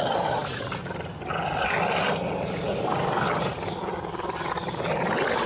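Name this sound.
dog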